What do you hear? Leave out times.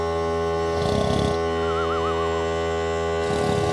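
Ryobi P739 One+ cordless 1-gallon air compressor running steadily as it pumps its tank up to pressure.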